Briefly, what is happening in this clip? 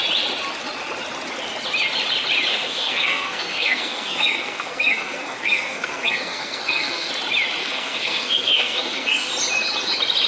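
Songbirds chirping and trilling in quick bunches over the steady rush of a flowing stream, a nature ambience track.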